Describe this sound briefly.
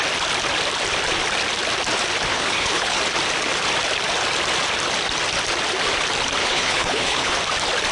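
Steady rushing babble of flowing stream water, with small splashes scattered through it.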